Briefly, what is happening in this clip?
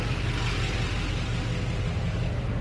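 GMC pickup truck towing an Airstream travel trailer, driving on pavement.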